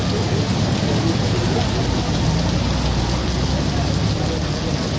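Heavy rain pouring down, a steady, dense hiss of rain falling on the street and nearby surfaces.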